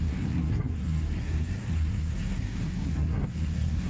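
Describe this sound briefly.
Inter-island passenger ferry under way: a steady low engine drone under the rushing, churning water of its wake, with strong wind buffeting the microphone.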